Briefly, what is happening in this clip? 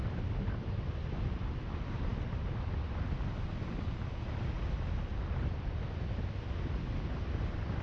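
Steady wind noise buffeting the microphone of a moving motorcycle, a low, even rush with no engine note standing out.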